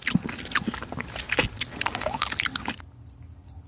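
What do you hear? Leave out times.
Kitten chewing and smacking on wet chunks of cat food.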